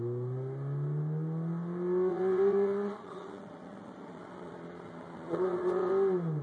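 Subaru Legacy engine with its whole intake removed, nothing ahead of the throttle plate, accelerating hard under load, its open induction roar loud. The engine note rises in pitch for about three and a half seconds, dips and holds, swells again about five and a half seconds in, then falls away near the end.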